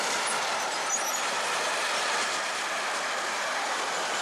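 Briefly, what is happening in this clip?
Mixed freight train passing at speed behind a Class 186 electric locomotive (Bombardier TRAXX): a steady, loud rush and rumble of wagon wheels on rail with clicking over the joints.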